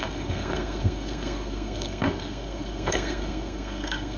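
Small hex key clicking against the set screws of a 3D printer's Z-axis lead-screw coupler as they are tightened: a few faint, sparse metal ticks, the clearest about one, two and three seconds in.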